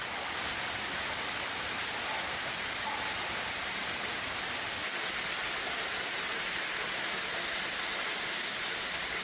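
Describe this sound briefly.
Torrential rain mixed with hail pouring down, a loud, steady hiss that does not let up.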